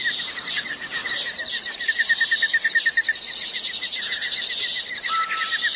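Insects chirping in a fast, even trill of short repeated pulses, about a dozen a second, with a second, higher trill over it and a few brief steady tones near the end.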